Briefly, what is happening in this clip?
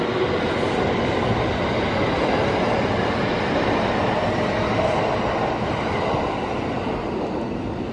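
Kintetsu red-and-white electric commuter train pulling out of the station.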